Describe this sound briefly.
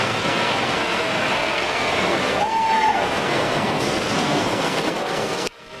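A wooden roller coaster train running along its track with a continuous loud rumble.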